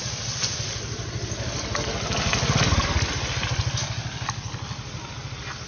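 A motor vehicle's engine rumbling, low and evenly pulsing, swelling to its loudest about halfway through and then fading. A few faint clicks sit on top.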